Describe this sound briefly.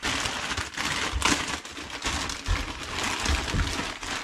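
Crinkling and rustling of gear being handled.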